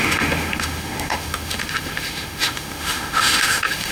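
Light clicks and knocks of hard plastic as the cell holder of a Makita 18V lithium-ion battery pack is handled and pressed down into its case, with a soft scuffle about three and a half seconds in. A low steady hum runs underneath.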